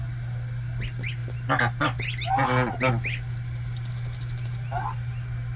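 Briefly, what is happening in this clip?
Broody white domestic goose on her nest giving short, soft honking calls in little runs.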